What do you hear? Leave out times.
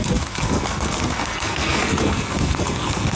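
Hooves of several horses clip-clopping on a paved road, many uneven, overlapping hoofbeats.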